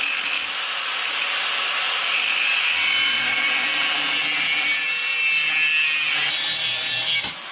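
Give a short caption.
A power tool cutting metal pipe, with many steady ringing tones over a harsh cutting noise. It runs as two long cuts.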